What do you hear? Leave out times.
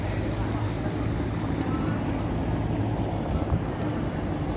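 Street traffic: car engines running as cars drive slowly past on a cobbled street, a low steady hum under the noise of tyres and the street.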